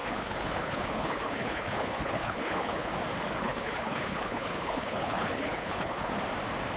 吉安溪, Ji'an Township - Streams of sound
Streams of sound, Traffic Sound, Combat aircraft flying through, Very hot weather
Zoom H2n MS +XY